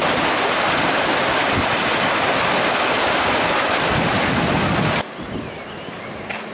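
Sea surf washing on a shore, a steady rush of noise with wind rumbling on the microphone. It cuts off abruptly about five seconds in to a much quieter background, with a faint click near the end.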